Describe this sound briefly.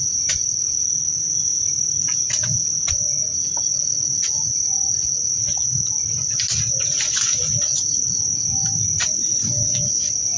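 Forest insects trilling steadily at a high pitch, with scattered sharp clicks and knocks of bamboo poles and strips being handled.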